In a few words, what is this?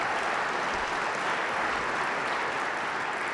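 applause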